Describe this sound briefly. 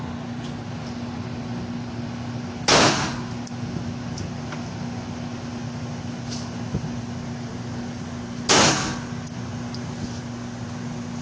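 Three handgun shots, each a sharp crack that rings briefly off the enclosed range.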